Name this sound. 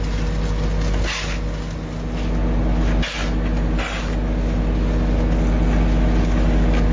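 shovel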